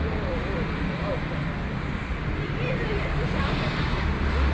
In front of a convenience store, Night traffic sounds, Binaural recordings, Sony PCM D50 + Soundman OKM II